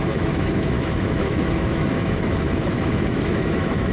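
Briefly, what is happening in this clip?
Steady hum of a shop heater.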